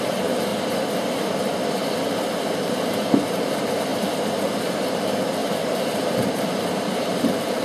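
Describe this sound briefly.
A few short, sharp distant fireworks bangs.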